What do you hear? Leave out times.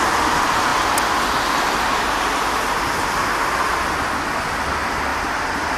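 Distant jet roar of a Boeing 737-800's CFM56 engines as the airliner passes high overhead.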